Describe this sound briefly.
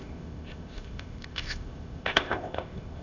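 Scattered small plastic and metal clicks and taps, about a dozen spread out, as fountain pens are uncapped and laid back down on a desk, over a steady low hum.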